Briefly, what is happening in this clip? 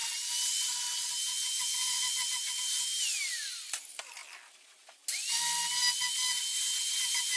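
Angle grinder sharpening a lawn tractor mower blade clamped in a bench vise.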